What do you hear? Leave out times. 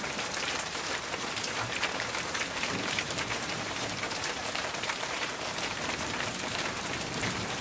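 Steady rain falling during a thunderstorm.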